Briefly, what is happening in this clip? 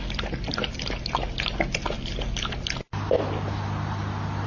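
Two cats lapping milk from a bowl: a rapid, irregular run of small wet clicks and licks.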